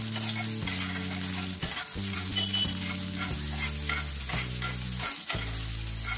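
Chopped onion sizzling in white cooking oil in a nonstick frying pan over a very low gas flame, with a spatula stirring and scraping through it.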